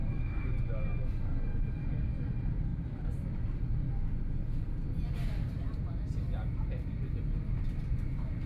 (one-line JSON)
{"title": "Yangpu District, Shanghai - Line 10 (Shanghai Metro)", "date": "2013-11-23 19:10:00", "description": "from Youdian Xincun station to Wujiaochangstation, Binaural recording, Zoom H6+ Soundman OKM II", "latitude": "31.29", "longitude": "121.51", "altitude": "8", "timezone": "Asia/Shanghai"}